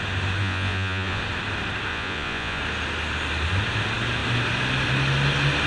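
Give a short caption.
Street traffic under an elevated expressway: a steady hiss of passing vehicles and air.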